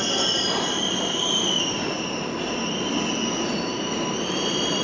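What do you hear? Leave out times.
An R142A subway train rumbling into the station and slowing to a stop, with steady running noise and wavering, high-pitched squeal from the wheels and brakes.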